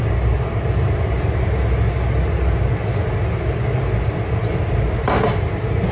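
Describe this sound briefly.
A steady low background rumble.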